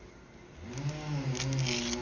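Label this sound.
voice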